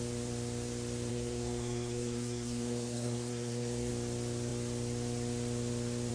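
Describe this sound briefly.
Steady electrical mains hum with faint hiss on the broadcast audio, and no other sound.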